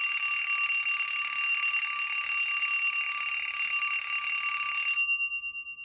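An alarm bell rings loudly and continuously, then stops about four and a half seconds in and its tone rings out for about a second. It is a timer alarm marking that the time for the reading section has run out.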